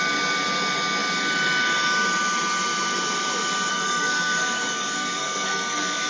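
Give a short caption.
CNC wood router cutting MDF sheet: a steady high-pitched spindle whine over a rushing hiss of cutting and dust extraction.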